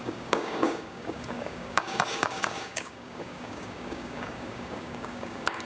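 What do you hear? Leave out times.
Spoon scraping and clinking against the inside of a paper food cup as the last of the goto (rice porridge) is scooped out, in scattered bursts, with a faint steady hum underneath.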